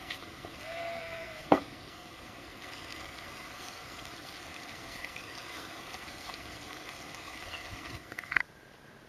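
A sheep bleats once, a wavering call lasting under a second, followed at once by a sharp knock. A few more clicks near the end.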